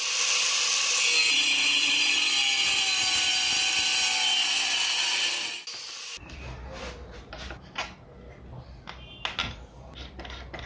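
Angle grinder running with its disc grinding down the end of a black plastic pipe, a steady grinding noise that stops abruptly about five and a half seconds in. Then a series of light clicks and knocks as the angle grinder is handled and fitted into a cut-off stand, over a low hum.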